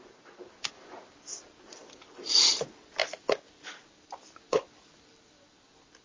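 A few sharp, scattered clicks and one short breathy hiss, small mouth and handling noises close to a phone microphone, over faint room tone.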